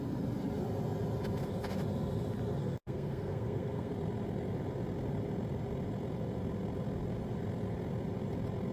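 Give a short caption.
Propane-fired melting furnace running, its gas burner giving a steady, low rushing noise.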